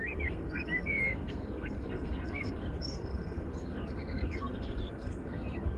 Bethells Beach, New Zealand - Dunes
6 September